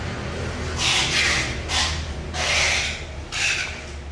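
Several short rubbing noises close to a phone's microphone, the first about a second in, from the phone being handled as it is moved around, over a steady low hum.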